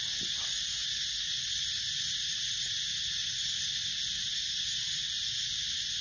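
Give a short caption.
Steady high-pitched drone of a forest insect chorus, unchanging throughout.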